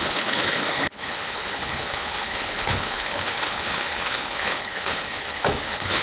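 A mix of cooked green gram and melted jaggery sizzling steadily in a pan as its moisture cooks off, with a couple of faint knocks from the stirring spatula. The sizzle breaks off sharply for a moment about a second in.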